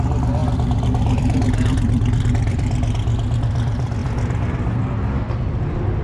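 Car engine running loudly with a steady low rumble that eases off slightly in the second half.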